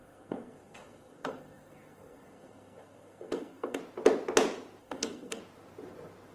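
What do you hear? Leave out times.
Scattered small clicks and taps of a squeegee and fingers working wet clear protective film down onto a motorcycle's fuel tank and plastic fairing.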